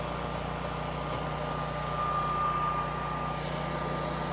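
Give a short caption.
Generac natural-gas home standby generator engine running steadily at its fixed high speed with a thin steady whine, unloaded after the transfer switch has returned the house to utility power, before it shuts down.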